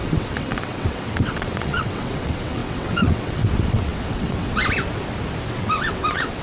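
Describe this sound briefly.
Australian shepherd puppy giving short, high-pitched whines and yips, singly and in small clusters, while playing fetch. A few dull thumps come in between.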